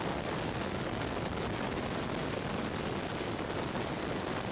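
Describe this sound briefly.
Loud, steady running of a racing vehicle's engine blended with wind rushing over the microphone, near full volume, with no rise or fall in pitch.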